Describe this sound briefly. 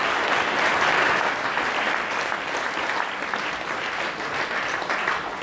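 Audience applauding.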